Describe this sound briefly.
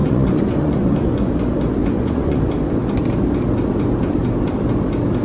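Steady, even ticking over a low steady hum.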